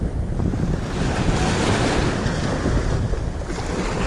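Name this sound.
wind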